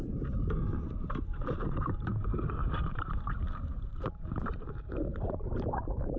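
Underwater camera sound of a freediver moving along the seabed: a steady low rumble of water movement against the camera, with many scattered clicks and knocks. It turns quieter for about the last second.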